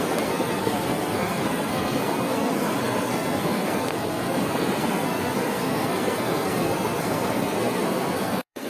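Swift river current rushing steadily over rocks. It cuts out for a moment near the end.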